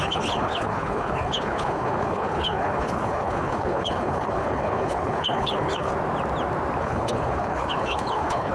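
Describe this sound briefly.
Young pullets, about seven weeks old, giving short high cheeps in scattered little runs over a steady background rush.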